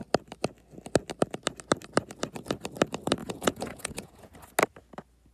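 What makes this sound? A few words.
touchscreen tapping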